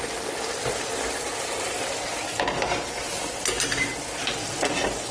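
Pork mince bolognese sauce simmering and sizzling steadily in a frying pan on a gas hob, with a few light knocks as the pan is handled in the second half.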